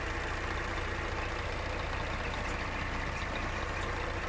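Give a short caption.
Scania 124G 470 tank lorry's inline six-cylinder diesel idling steadily, heard close up in the open engine bay.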